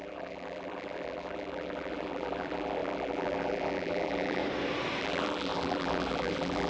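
A motor vehicle's engine running, growing steadily louder over several seconds with a broad rushing noise.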